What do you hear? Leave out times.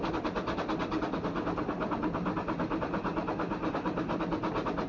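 Mariloo, a 12.25-inch gauge steam locomotive, running along the line as heard from its footplate.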